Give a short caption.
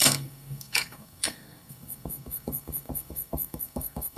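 Faber-Castell Polychromos coloured pencil working in short, quick strokes on hot-press watercolour paper.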